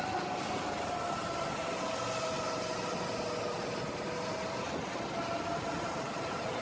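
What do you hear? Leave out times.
Go-kart's small gas engine running steadily, heard from on board, its pitch drifting gently up and down with the throttle through the turns.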